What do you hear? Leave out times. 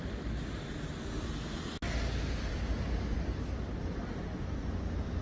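Steady road traffic noise with a deep rumble underneath, breaking off abruptly a few times.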